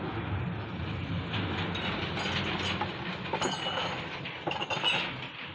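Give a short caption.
Steel wheel-bearing races and tools clinking and ringing as they are handled in a metal pan, over a steady low rumble.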